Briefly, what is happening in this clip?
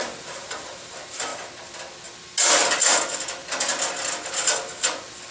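Steel bandsaw blade being worked by hand onto the saw's wheels: irregular metallic rattling, clinking and scraping.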